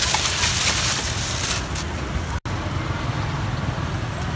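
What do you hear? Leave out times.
Steady low outdoor rumble of traffic and wind on the microphone.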